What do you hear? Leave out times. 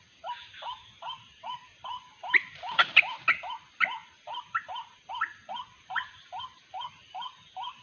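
White-breasted waterhens calling.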